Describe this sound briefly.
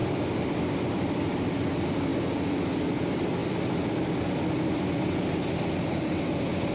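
Loud, steady machinery noise of cotton roller gins running in a ginning mill: a dense, even mechanical din with a faint steady hum, unchanging throughout.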